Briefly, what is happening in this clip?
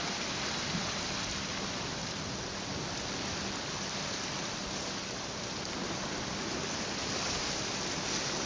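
Sea water washing and churning against the rocks of a harbour jetty: a steady rush that swells a little at times, with a faint low hum underneath.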